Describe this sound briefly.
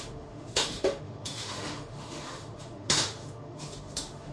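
Cooking utensil stirring and scraping in a pot, with irregular clanks and knocks against the pot's sides throughout.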